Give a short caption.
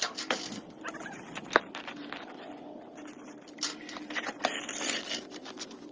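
Irregular clanks, knocks and scrapes of metal gear being handled around a small crawler bulldozer and its steel sled sheet, with a faint steady hum underneath.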